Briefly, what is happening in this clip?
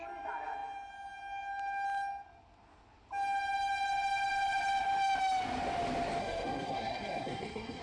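WAP-4 electric locomotive sounding its horn in three blasts, the last and longest dropping in pitch as the engine passes at speed.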